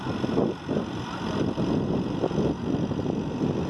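Engine of a wooden river ferry boat running steadily as the boat pulls away from the bank and gathers speed.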